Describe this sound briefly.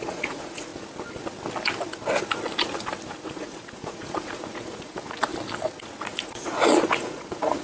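A person slurping and chewing thick noodles in black bean sauce (zhajiangmian), close to the microphone.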